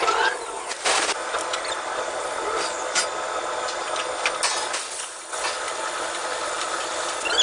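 Drilling-rig floor noise while drill pipe is being run: a steady machinery din with several sharp metallic clanks and knocks scattered through it.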